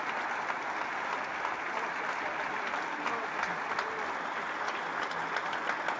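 A theatre audience applauding steadily, a dense patter of many hands clapping, with a few voices mixed in.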